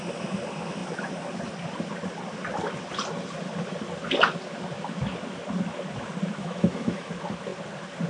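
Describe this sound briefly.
Water trickling and gurgling, with scattered light knocks and clicks.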